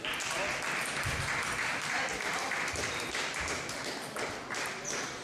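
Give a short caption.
Table tennis rallies: a celluloid ball clicking off rackets and the table in quick, irregular series, with pauses between points. Behind it, the steady chatter and echo of a busy sports hall with other matches going on.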